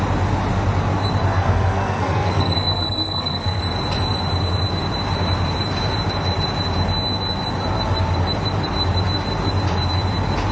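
Candy-bar forming and packaging line machinery running steadily, with conveyor and wrapping-machine noise over a low hum. A steady high-pitched whine sets in about two and a half seconds in.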